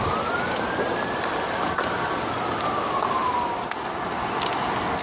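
A distant siren wail: one long tone rising for about a second and a half, then slowly falling away. It sits over a steady rushing noise with scattered small clicks.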